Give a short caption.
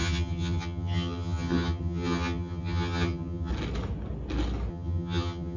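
Crunchy bites into raw green bell pepper pieces spread with cream cheese and topped with Takis rolled tortilla chips.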